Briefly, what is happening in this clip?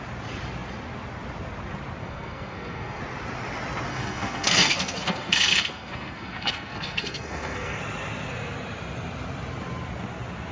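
City street traffic at an intersection: cars and vans passing with engines running and tyre noise.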